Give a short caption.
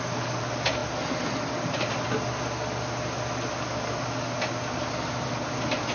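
Steady drone and hum of a pilot boat's engines heard inside the wheelhouse, with a few scattered light ticks.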